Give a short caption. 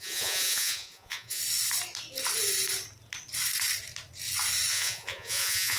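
Small hobby servo whirring through its gears in short bursts, over and over, as it swings the front wheels of a DIY RC truck left and right through a tie-rod linkage, with clicks in between.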